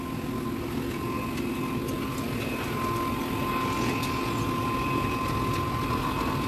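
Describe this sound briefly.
Asphalt plant machinery running: a steady loud drone with a low rumble and several held whining tones.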